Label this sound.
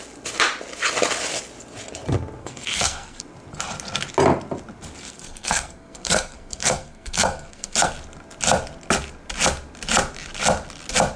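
knife chopping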